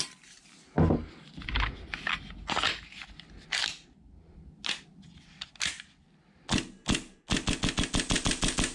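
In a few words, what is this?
airsoft pistol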